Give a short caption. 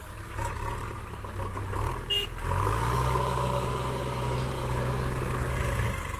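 JCB 3DX backhoe loader's diesel engine running under load, revving up and settling back several times as the loader bucket is raised and worked, with a tractor's diesel engine running as well.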